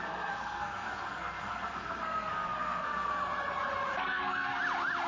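Emergency vehicle sirens: one wailing tone slowly falls in pitch, and about four seconds in a second siren starts a fast yelp, rising and falling about three times a second, over a steady background rush.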